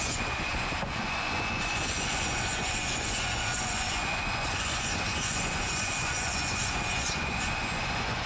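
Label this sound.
rotary tool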